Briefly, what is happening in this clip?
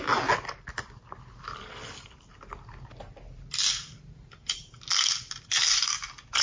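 Small plastic pencil-sharpener cases being handled, with irregular clicks and snaps of the plastic lids and rattling of small beads and sequins as they are shaken and tipped out onto slime.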